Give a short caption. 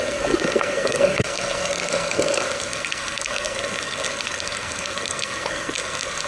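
Underwater sound picked up by a submerged camera while snorkeling: muffled water movement and bubbling, with scattered sharp clicks and crackles over a steady low hum.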